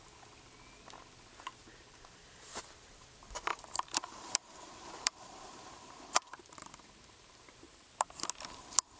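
Llama chewing close up: irregular sharp clicks and crunches of its teeth, some coming in quick clusters.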